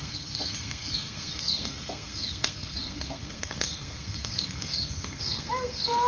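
Background birdsong: a small bird's short, high, falling chirps repeat about twice a second. Near the end comes a louder drawn-out call that rises and then falls.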